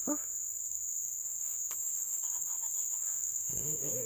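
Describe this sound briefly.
Loud, steady high-pitched drone of an insect chorus in the riverside trees.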